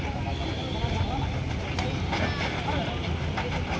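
Outdoor sound at a ball badminton court: faint voices of players and onlookers over a steady low rumble, with a few short faint taps.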